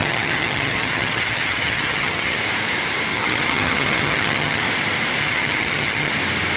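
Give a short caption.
Large man-made waterfall pouring down a rock face: a loud, steady rush of falling water.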